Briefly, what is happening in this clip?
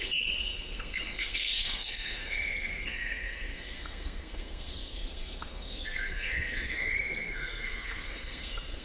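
Several wild songbirds singing and calling at once, with overlapping whistled phrases and chirps.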